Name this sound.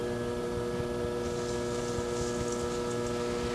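potter's wheel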